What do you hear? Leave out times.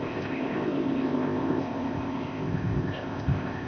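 A diesel multiple unit passes and draws away, its engine note rising and falling.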